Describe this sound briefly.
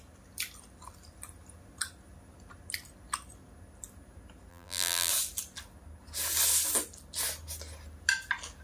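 A person eating dry instant noodles close to the microphone.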